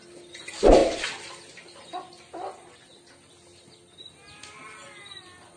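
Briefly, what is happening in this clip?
Soft eating sounds of fingers scraping and picking food from a metal plate.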